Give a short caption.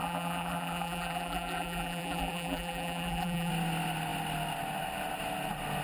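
Motorcycle engine running at road speed under the rush of wind, its note rising and falling gently.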